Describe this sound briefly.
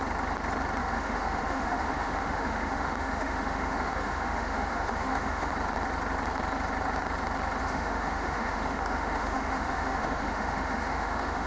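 Tractor engine idling steadily, an even, fast low pulse that does not change.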